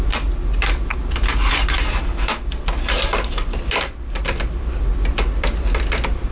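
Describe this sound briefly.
Small white plastic toy pencil sharpener clicking and clattering against a wooden desktop as a kitten bats, pounces on and chews it, in irregular taps and knocks.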